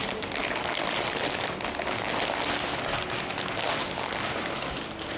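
Thin plastic sheet crinkling and crackling continuously as it is pulled out from underneath a body, easing slightly near the end.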